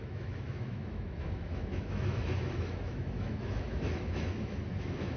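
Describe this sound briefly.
Sendai Subway Tozai Line 2000-series linear-motor metro train running in a tunnel, heard inside the passenger car.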